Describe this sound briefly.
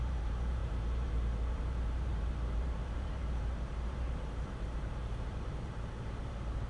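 Boat engine running steadily underway, a deep continuous drone.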